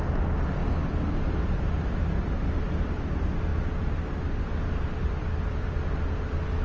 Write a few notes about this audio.
Underneath the Rhine bridge at Wesel. The sounds of cars crossing the bridge and resonating in the big metall bridge architecture. Second recording with wind protection. soundmap d - social ambiences and topographic field recordings